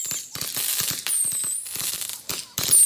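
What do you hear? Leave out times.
Consumer fireworks going off: rapid crackling pops and bangs.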